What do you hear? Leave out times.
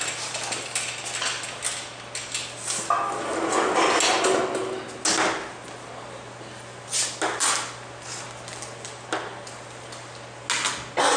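Scattered knocks and clicks.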